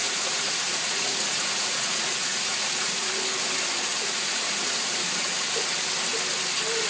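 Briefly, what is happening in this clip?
Steady rush of falling water from a backyard pool's rock waterfall and spa spillover.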